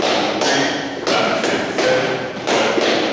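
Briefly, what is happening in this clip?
Dance shoes stepping on a wooden floor: several people doing salsa basic steps in a steady, repeating rhythm of taps and light thuds.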